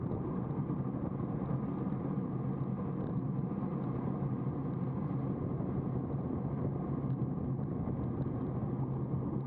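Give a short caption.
Steady rush of wind and road noise on a road bike's camera microphone at about 36–39 km/h, unbroken and dull, with no high end.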